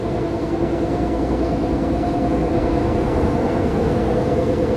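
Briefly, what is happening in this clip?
Intercity passenger train running, heard from inside a carriage.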